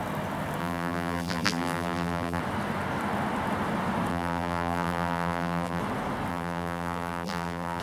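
Severely overloaded copper data cable cooking as its insulation burns and smokes: a steady sizzling crackle with a few sharp pops, the loudest about one and a half seconds in, over a low steady hum.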